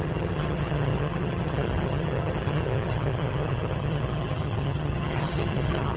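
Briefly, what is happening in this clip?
Diesel engine of a Shantui ME210LC-1 crawler excavator running steadily while it digs and swings.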